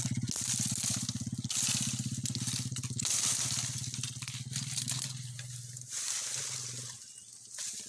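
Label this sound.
brush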